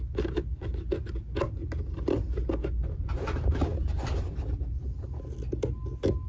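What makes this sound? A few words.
hand tools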